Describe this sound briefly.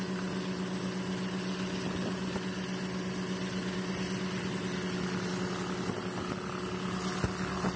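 Robinson R44 helicopter running on the pad, its engine and rotors making a steady low hum as it lifts into a hover and moves off.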